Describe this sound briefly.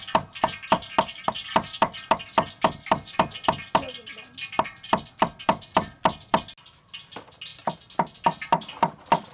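Cleaver chopping dried red chillies on a wooden chopping block.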